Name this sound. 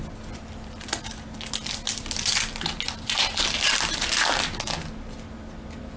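card pack wrapper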